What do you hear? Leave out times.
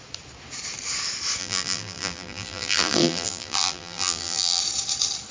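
Slime being handled and tipped out of small plastic tubs: soft sticky rustling and scraping.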